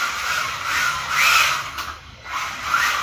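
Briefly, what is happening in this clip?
Kyosho Mini-Z AWD radio-control car drifting on smooth stone floor tiles: its small tyres squeal and scrub in short, repeated bursts.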